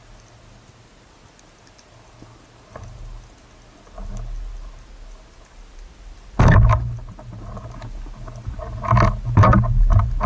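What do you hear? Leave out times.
Band-powered speargun fired underwater: near silence.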